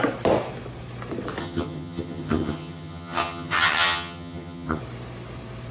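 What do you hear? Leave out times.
A plastic measuring cup scooping flour from a plastic canister.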